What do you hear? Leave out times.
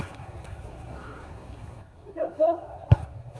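A volleyball being hit and bouncing: scattered sharp slaps throughout.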